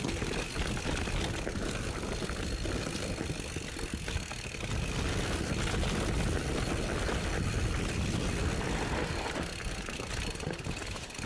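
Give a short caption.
Mountain bike riding down a rough singletrack trail: an uneven noisy rush of tyres over dirt and stones, with the bike rattling over the bumps.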